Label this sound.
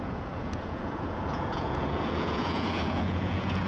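cat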